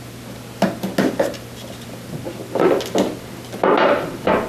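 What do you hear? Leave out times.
Cardboard tablet packaging being handled: a box slid out of its sleeve and its lid lifted off, with irregular scrapes, rubs and light knocks coming in short bursts.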